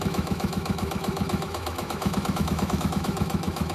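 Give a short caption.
Old domestic electric sewing machine running steadily, its motor hum under a fast, even clatter of the needle stitching through layers of fabric.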